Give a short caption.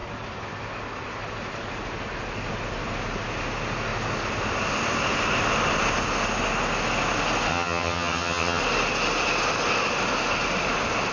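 Class 43 HST power car's diesel engine running as the train arrives slowly, its low hum easing down in pitch.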